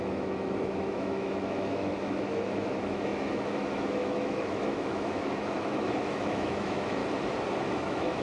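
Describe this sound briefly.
Car engine and tyre noise heard from inside the moving car.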